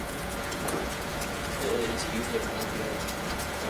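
Room tone with a steady low hum, faint murmured voices about halfway through, and scattered light clicks of laptop keys being typed.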